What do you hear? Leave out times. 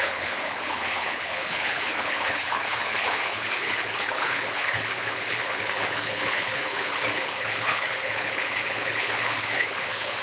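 Water pouring from a pipe and splashing into a basin below, a steady rush with no break.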